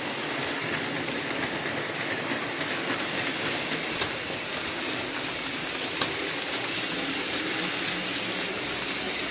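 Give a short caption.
Märklin H0 model trains running on an analog layout: a steady whir of the locomotive motors and the running noise of the wheels on the metal track.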